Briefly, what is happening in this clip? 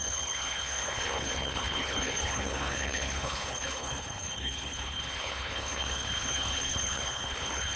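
Hirobo Lepton EX electric radio-controlled helicopter hovering.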